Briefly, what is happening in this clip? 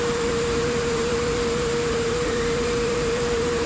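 Pressure blast cabinet nozzle blasting aluminum oxide at about 85 PSI: a steady, unbroken hiss of air and grit, with a steady tone running under it.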